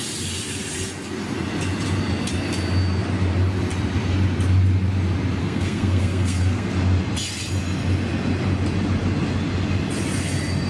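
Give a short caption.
Florida East Coast Railway double-stack intermodal freight cars rolling past close by: a steady heavy low rumble of steel wheels on the rails.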